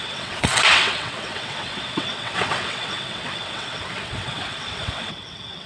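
A single sharp air rifle shot about half a second in, followed by a short rattling tail, over steady insects buzzing.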